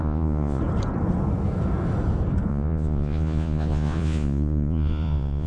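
Steady wind rumbling on the microphone over open water, with water sloshing around a kayak.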